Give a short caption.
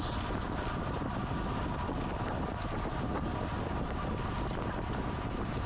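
Steady wind rush over the microphone of a camera on a road racing bicycle at race speed.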